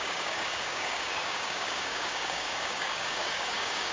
種瓜路, 桃米里草楠 - Sound of water and Cicada
Cicada sounds, Sound of water
Zoom H2n MS+XY
18 May 2016, 11:46